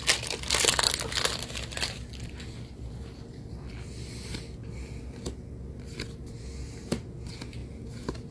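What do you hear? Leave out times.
Foil wrapper of a trading-card booster pack being torn open and crinkled.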